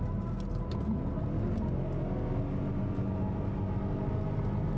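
Shelby GT Mustang's V8 engine pulling along at steady road speed, heard from inside the cabin. Its note rises briefly about a second in, then holds steady.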